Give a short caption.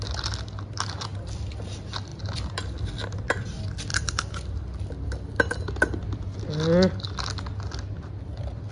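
Small clicks, taps and crinkles from handling a plastic baby bottle and scooping formula powder into it.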